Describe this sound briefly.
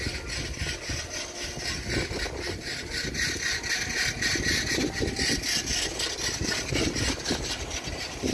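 Outdoor background noise: a steady hiss over a low rumble, with a few soft thuds.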